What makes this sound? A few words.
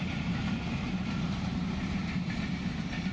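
train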